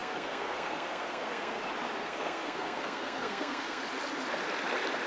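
Shallow river flowing steadily over rocks, an even babble of running water.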